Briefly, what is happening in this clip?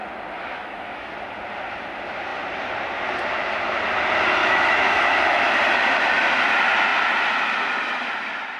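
Electric locomotive hauling a train of vans along the line.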